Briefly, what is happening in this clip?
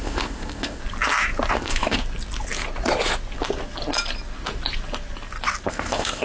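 Close-miked biting and chewing of fresh strawberries, a dense run of small clicks and crackles.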